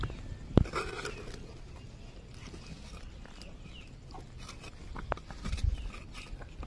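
A dried dough seal is cracked and scraped off a clay handi pot and its lid with a metal scraper: one sharp knock just under a second in, then brief crunching and a few faint scrapes and clicks.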